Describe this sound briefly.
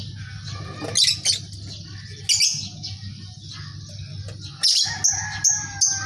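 A colony of lovebirds giving sharp, high-pitched chirps and squeaks in scattered bursts.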